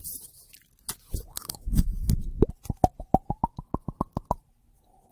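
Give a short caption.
Knuckles knocking on the top of a head, making a quick run of hollow, pitched plops that climb in pitch like a little tune.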